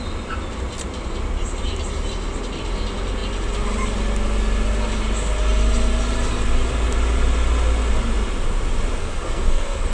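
Vehicle engine pulling away and gathering speed, its pitch rising gently from about two and a half seconds in, over a steady low rumble.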